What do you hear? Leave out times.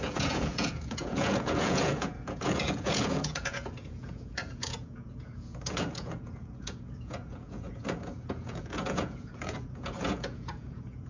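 Scattered clicks, knocks and rattles of a screwdriver and corrugated plastic drain hoses being handled at a dishwasher's hose fitting.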